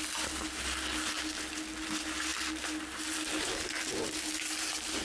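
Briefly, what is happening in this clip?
Packing material crinkling and crackling in irregular bursts of small sharp clicks as an item is unwrapped by hand.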